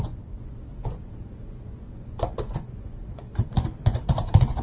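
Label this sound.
keyboard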